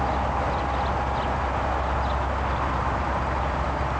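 Cessna 172R Skyhawk's four-cylinder Lycoming engine and propeller, a steady distant drone as the plane climbs away after takeoff.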